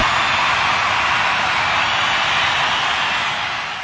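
An acoustic guitar stops just after the start, then audience applause, a steady even clapping that fades out near the end.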